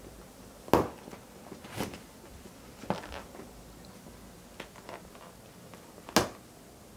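Taut vinyl of an inflated pool toy being squeezed and jabbed with a pin, giving a few sharp knocks and crackles among smaller clicks, the loudest about half a second in and near the end; the toy does not burst.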